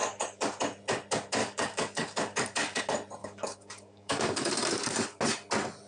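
Chipping hammer rapping slag off a freshly laid stick-weld bead on steel, about seven quick sharp taps a second, then two longer scratchy scrubbing strokes near the end as the bead is cleaned. A steady low hum runs underneath.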